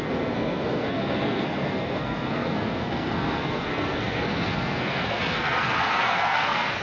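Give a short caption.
Blue Angels F/A-18 Hornet jet engines running at takeoff power with afterburner as the jets roll down the runway in pairs.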